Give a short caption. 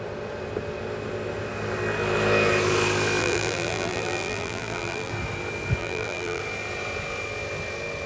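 Jet aircraft passing overhead.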